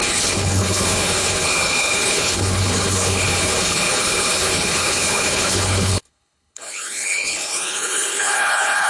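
Bench belt sander running and grinding the edge of a birch plywood slingshot blank down to its line, a steady noise that stops abruptly about two-thirds of the way in. Shortly after, a handheld rotary tool with a sanding drum starts up, its whine rising in pitch as it spins up and then holding steady.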